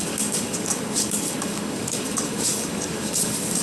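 Fresh basil leaves being stripped by gloved hands from their stems and dropped into a stainless steel colander: soft, scattered rustles and small ticks, irregular.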